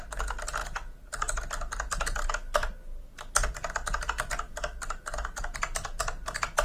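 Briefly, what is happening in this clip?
Fast typing on a computer keyboard.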